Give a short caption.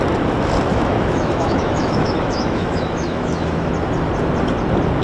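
Steady rushing roar from the erupting Fissure 8 lava vent and flow, with a faint low hum under it and scattered short, high chirps and clinks above it.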